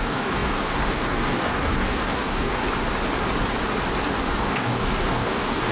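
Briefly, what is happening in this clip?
Steady, even hiss like light rain, holding one level throughout.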